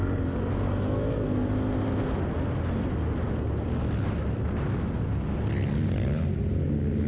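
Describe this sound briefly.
4x4 ATV engine running hard while being raced over a dirt track. Its pitch rises and falls continuously as the throttle is worked.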